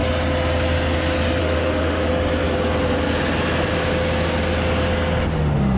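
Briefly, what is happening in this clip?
Bobcat T300 compact track loader's diesel engine running steadily with a high whine above the engine hum.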